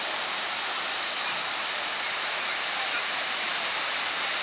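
Steady, even hiss at a constant level, strongest in the high range.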